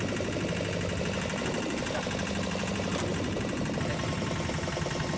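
A small fishing boat's engine running steadily with a fast, even beat.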